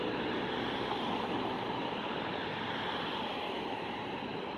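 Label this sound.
traffic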